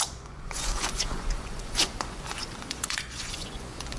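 Glossy, fine-glitter slime pressed and stretched by fingers, giving sharp clicks and pops as air pockets in it burst: a few spaced out, a soft crackle about a second in, and a quick cluster of clicks near the end.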